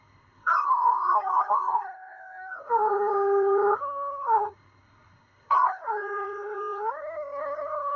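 A person imitating a wolf howl through hands cupped around the mouth: two long howls, each starting high and dropping in steps to a lower held note. The first wavers near its start, and the second runs on at the end.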